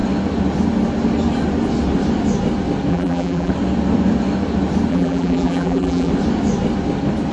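Tram running, heard from inside the passenger car: a steady rumble of wheels on rails with a low hum that swells and fades several times.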